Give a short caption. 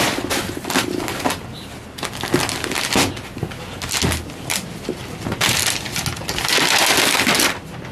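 Dress fabric, including a sheer organza dupatta, rustling and crinkling in irregular bursts as it is folded, stacked and spread out by hand. There are a few sharp knocks along the way.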